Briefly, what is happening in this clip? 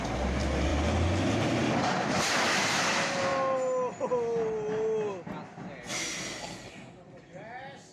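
A load of 12-metre IWF steel beams sliding off the back of a truck and dropping onto the ground.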